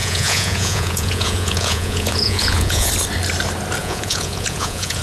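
Close-miked chewing and mouth sounds of people eating papaya salad with cockles by hand, with scattered small clicks, over a steady low hum.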